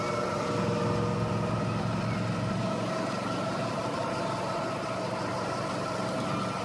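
Go-kart engines running steadily while driving around the track, heard from on board a kart: a constant engine drone with a few held tones and no breaks.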